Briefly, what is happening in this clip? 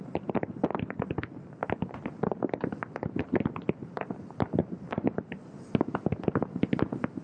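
Aerial fireworks shells bursting in a rapid, continuous barrage of booms and cracks, heard from about two miles away: the grand finale of the show.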